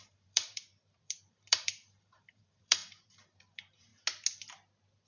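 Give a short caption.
Metal pizza cutter clicking against a tray as it is pressed through dough to score a row of cuts.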